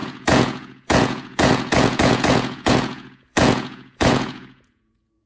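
AR pistol chambered in 5.56 firing rapid semi-automatic shots, about ten sharp cracks in uneven succession, each with a short echoing tail, the last about four seconds in as the magazine is emptied.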